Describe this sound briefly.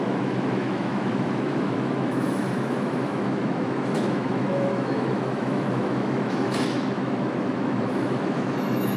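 New York City Subway R142-series train pulling out of the station.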